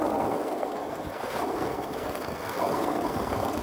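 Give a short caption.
Skateboard wheels rolling over rough, cracked asphalt: a steady rolling rumble with a few low thumps.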